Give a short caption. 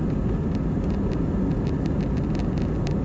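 Airbus A320-232 taking off, heard from inside the cabin: its two IAE V2500 engines at takeoff thrust give a loud, steady rumble.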